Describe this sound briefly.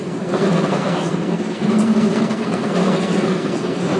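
San Francisco cable car riding along its rails, heard from on board: a steady low rumble and rattle, with a few faint clacks.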